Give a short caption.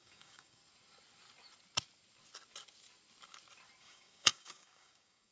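A hand hoe chopping into dry, stony soil.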